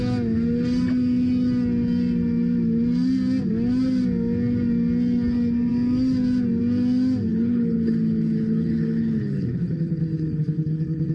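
Ski-Doo 600 RS snowmobile's two-stroke engine held at high revs, its pitch wavering slightly as the sled skips across open water. About three-quarters of the way through, the revs drop to a lower, steadier note.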